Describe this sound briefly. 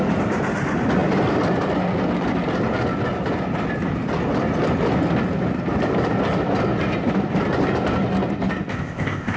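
Steam train passing close by: the locomotive works past.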